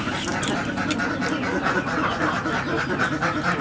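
Birds calling continuously in a busy chatter, with small sharp clicks of eggshell cracking as a hard-boiled egg is peeled by hand.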